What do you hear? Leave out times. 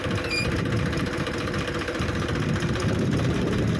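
Massey Ferguson 1035 DI tractor's three-cylinder diesel engine running.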